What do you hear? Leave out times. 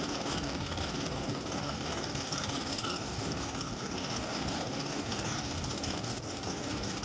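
Class 24 diesel locomotive's Sulzer six-cylinder engine working hard, heard inside a tunnel, together with the steady clatter of the train's wheels on the rails.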